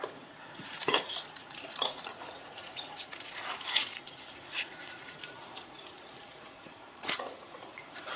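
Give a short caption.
Eating by hand: puris torn apart, chewing, and the odd tap against steel plates and bowls, heard as irregular short clicks and crackles.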